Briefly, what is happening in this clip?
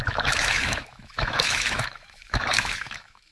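Hand paddling river water beside an inflatable tube.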